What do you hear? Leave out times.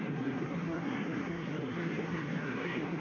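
Steady drone of a car ferry under way, its engines humming low beneath a constant wash of noise, heard from the passenger deck.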